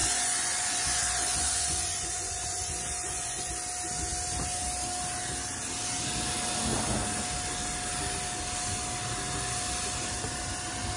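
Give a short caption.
Handheld electric paint sprayer running and spraying paint.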